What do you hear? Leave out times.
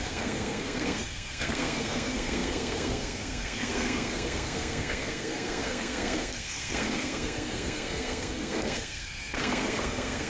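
Ibis Ripley 29er mountain bike riding fast down a dirt trail: a steady rush of tyres and air with a faint steady whir and mechanical rattle.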